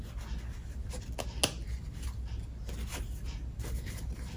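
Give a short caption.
1991-92 Fleer basketball trading cards handled by hand, flipped and slid onto piles: soft rustles and scattered light taps, a few of them sharper.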